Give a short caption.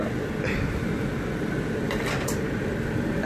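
A fan running with a steady low hum.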